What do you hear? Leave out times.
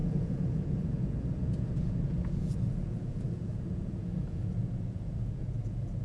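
2011 Ford Mustang California Special's V8 engine under way, heard from inside the cabin.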